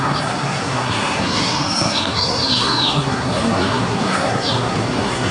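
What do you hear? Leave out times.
Small birds chirping: scattered short high notes.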